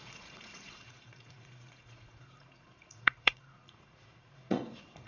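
Coconut milk being poured into a clay pot of simmering jackfruit curry and stirred in, with sharp clinks of utensils against the pot: two quick ones about three seconds in, then a short scrape and two more clinks near the end.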